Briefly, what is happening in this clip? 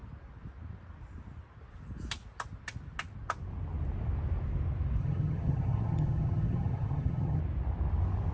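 Wind buffeting the microphone, an uneven low rumble.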